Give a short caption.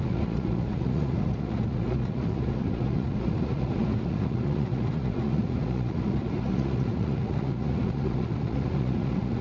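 Steady cabin noise inside a Boeing 777-300ER in descent: an unbroken low drone of its GE90 engines and the air rushing past the fuselage, with a faint steady hum in it.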